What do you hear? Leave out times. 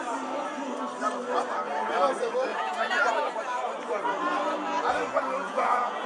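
Several men talking at once, their voices overlapping in lively conversation.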